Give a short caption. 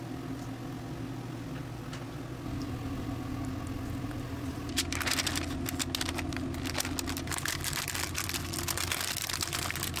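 Burger wrapping paper crinkling and crackling in repeated bursts as burgers are folded into it, over a steady low mechanical hum.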